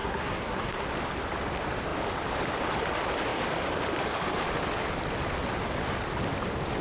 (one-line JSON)
{"title": "萊萊地質區, Gongliao District - waves", "date": "2014-07-29 18:19:00", "description": "Rocks and waves\nZoom H6 MS+ Rode NT4", "latitude": "25.00", "longitude": "121.99", "timezone": "Asia/Taipei"}